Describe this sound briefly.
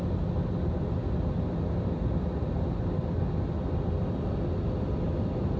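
Steady cabin noise of a jet airliner on approach: a dense rush of engine and airflow noise with a low hum and a few faint steady tones on top.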